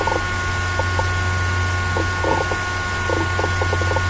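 Steady low electrical hum with a few faint, thin high tones held steady above it, and faint short sounds coming and going underneath.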